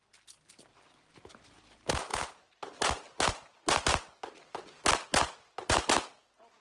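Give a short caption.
A CZ 9 mm pistol firing fast pairs and short strings of shots during an action-shooting stage, with short pauses as the shooter moves between positions.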